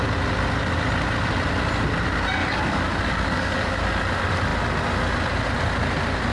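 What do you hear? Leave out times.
Scania truck's diesel engine running steadily, with its tipper body raised.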